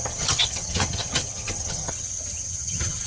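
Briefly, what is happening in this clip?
A steady high insect drone runs throughout.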